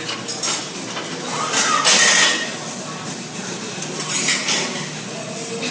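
Rustling and light clattering from a handheld phone being moved about, with scattered small clicks and a louder rustle about two seconds in.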